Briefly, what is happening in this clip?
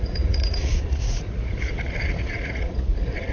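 Spinning reel being cranked to bring in a hooked fish, its gears whirring in two short spells, over a low rumble of wind on the microphone.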